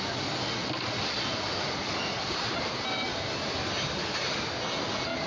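Automatic wire-harness braided-sleeving threading machine running with a steady mechanical clatter, with one sharp click about half a second in.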